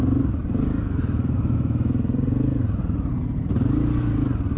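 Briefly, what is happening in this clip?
Honda CRF250F dirt bike's single-cylinder four-stroke engine running while riding, its pitch rising and falling with the throttle.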